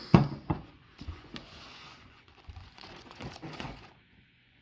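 Plastic shrink wrap crinkling as a tin can is pulled out of a shrink-wrapped tray of cans, with several sharp clicks and knocks. It stops about four seconds in.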